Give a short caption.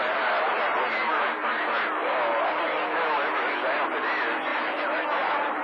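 CB radio receiving skip on channel 28 (27.285 MHz): voices of distant stations come through the receiver's speaker, cut off at the top like radio audio.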